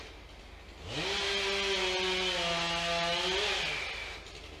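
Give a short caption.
Chainsaw engine revving in three bursts: a short one.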